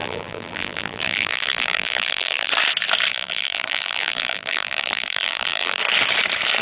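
Clear plastic wrapper of a trading-card pack crinkling as it is handled and torn open: dense crackling for about six seconds that stops suddenly near the end. A short knock comes just at the start.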